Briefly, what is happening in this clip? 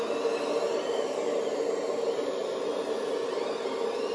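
RC Liebherr R 970 SME excavator model's sound module playing a diesel engine running steadily. Over it, a motor whine rises and falls in pitch as the upperstructure swings round.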